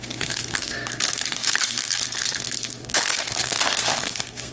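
Foil wrapper of a hockey card pack crinkling and crackling as it is handled and torn open by hand, dying down near the end.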